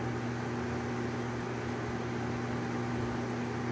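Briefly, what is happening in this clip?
Electric fan running with a steady, unchanging hum and whir.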